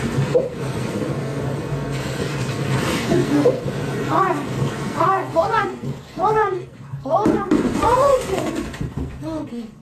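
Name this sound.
running water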